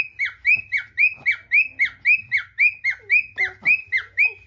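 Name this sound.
cockatiel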